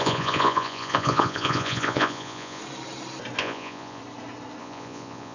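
Fizzy green grape ade poured over ice into a glass, the pouring stopping about one and a half seconds in, then the drink fizzing and crackling softly.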